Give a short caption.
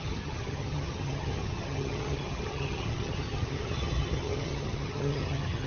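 Steady city street noise: traffic rumbling with a constant background hubbub.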